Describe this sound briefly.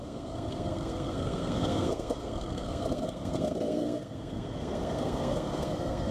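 Beta Xtrainer dirt bike's two-stroke engine being ridden along a trail, its pitch rising and falling over and over as the throttle is opened and closed.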